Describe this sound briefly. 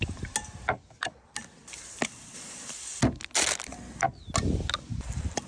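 Kitchen prep sounds: a run of short sharp clicks and knocks as ingredients go into a stainless steel bowl, liquid being poured, and a spatula stirring thick sauce in the bowl.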